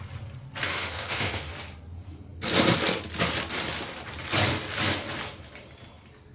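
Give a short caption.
Kitchen handling noises.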